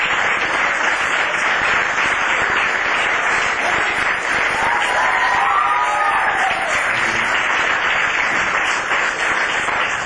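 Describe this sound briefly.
Audience and performers applauding steadily.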